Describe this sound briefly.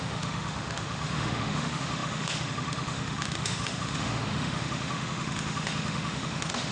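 An engine running at a low, steady idle.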